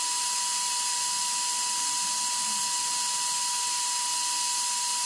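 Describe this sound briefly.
Ryobi cordless drill running at a steady speed with a small bit, boring pilot holes into a thin strip of wood. It runs in three long stretches with an even whine, stopping briefly between them.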